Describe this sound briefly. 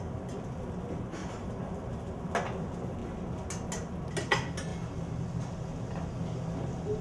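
Restaurant kitchen: metal pans and utensils clinking and clattering over a steady low hum.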